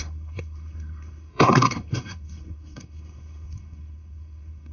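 Craft supplies being handled and put down on a worktable: one sharp, loud clack of a hard object set down about one and a half seconds in, with a few faint taps.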